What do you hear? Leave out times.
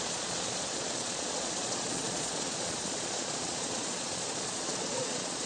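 Steady rush of a mountain stream's water flowing over rocks.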